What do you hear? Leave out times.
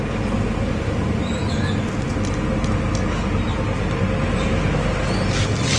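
A steady low mechanical drone, like a running engine.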